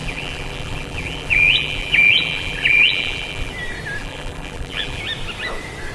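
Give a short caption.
Small birds calling in the background over a steady ambient hiss.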